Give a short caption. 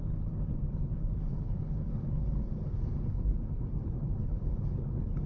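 BMW 840i's twin-turbo inline-six and tyre rumble heard from inside the cabin, the engine low and steady as the car slows.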